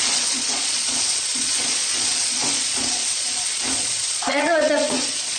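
Diced carrots and green beans sizzling in hot oil in a nonstick kadai while a spatula stirs them. The steady hiss of frying is broken by the light scrape of the spatula against the pan.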